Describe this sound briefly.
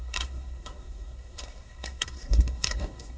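Steel combination wrench clicking and clinking against a 10 mm bolt head as the ABS wheel sensor's bolt is tightened by hand: irregular sharp metal taps, some with a brief ring, over a low steady hum.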